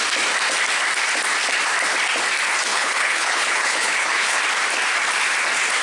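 Audience applauding: dense, steady clapping that holds level, then begins to thin out near the end.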